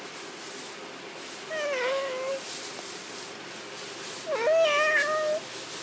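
A domestic cat meowing twice, about two seconds apart: two drawn-out calls of nearly a second each, the second a little longer and swooping up before it holds its pitch.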